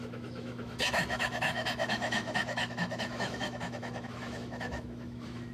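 Quick, even panting that starts about half a second in and stops about four and a half seconds in, over a steady low hum.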